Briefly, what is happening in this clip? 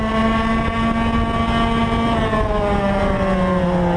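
Yamaha KT100 two-stroke kart engine at race pace, heard from on board, its pitch dropping and climbing again several times through the corners. Wind noise on the microphone runs underneath.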